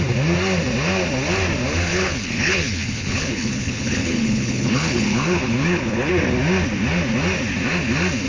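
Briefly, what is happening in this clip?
Backie Chan freestyle jet ski's 760 engine revving up and down over and over as the throttle is worked, over the rush of water spray.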